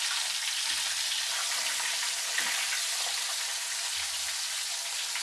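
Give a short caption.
Whole snappers frying in hot oil in a pan: a steady sizzle with fine crackling.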